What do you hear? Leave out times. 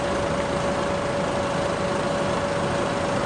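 Heavy truck's diesel engine idling steadily, with a constant high whine running over the low drone.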